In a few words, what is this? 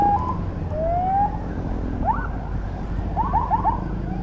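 siren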